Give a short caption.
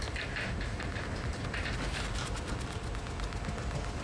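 Pet rat bruxing: faint, irregular runs of quick teeth clicks while it is stroked, usually a sign of a relaxed, content rat.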